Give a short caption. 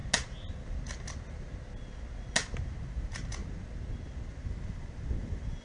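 About a dozen sharp, irregularly spaced clicks, some in close pairs: shots from a UKArms V61 spring-powered airsoft Skorpion and BBs striking the target. A low rumble runs underneath.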